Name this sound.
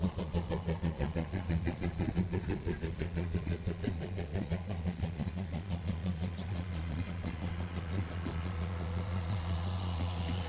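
steam locomotive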